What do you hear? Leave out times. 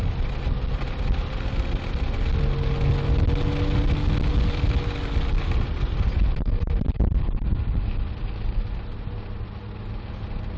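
Porsche 997.1 GT3's 3.6-litre flat-six engine heard from inside the cabin on track, rising in pitch under acceleration and dropping away in between, several times over, with road and wind noise underneath.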